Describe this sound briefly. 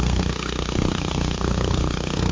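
Single-cylinder 400cc overhead-valve gasoline generator engine running steadily at high throttle through a carbon-fiber muffler.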